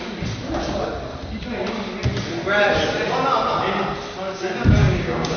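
Sparring in a large hall: gloved punches and kicks landing with dull thuds, the strongest about four and a half seconds in, with bare feet on the wooden floor and voices of onlookers in the background.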